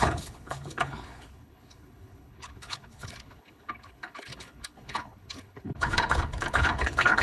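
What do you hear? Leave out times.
Hand tools working on a car's front strut and shock spreader.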